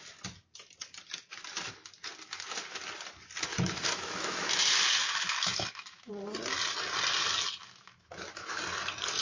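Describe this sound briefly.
Clear plastic bag of breakfast cereal crinkling and rustling as it is handled, in loud stretches, with scattered clicks and knocks.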